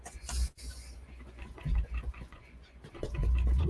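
Brush dabbing acrylic paint onto a canvas in small scratchy taps, with a brief hiss about half a second in and a low rumbling bump near the end.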